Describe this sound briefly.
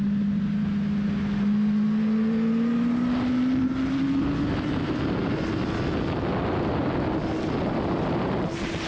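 Honda CBR1000 inline-four engine under way, its pitch rising and falling as the throttle opens and eases off.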